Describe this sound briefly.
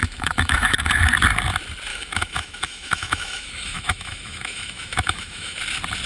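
Skis or snowboard sliding and scraping over packed snow at speed, a steady hiss full of fine crackles, with wind buffeting the GoPro's microphone in low rumbling gusts.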